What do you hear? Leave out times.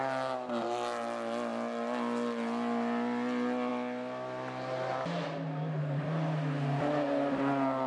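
Racing car engine at full throttle.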